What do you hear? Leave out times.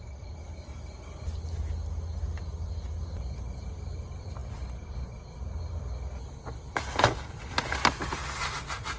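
Insects, likely crickets, chirping faintly and steadily over a low outdoor rumble.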